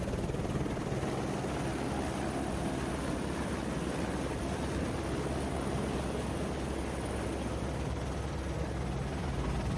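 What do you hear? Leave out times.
Helicopter engine and rotor running steadily, loud and unbroken, with the aircraft sitting on the ground before take-off.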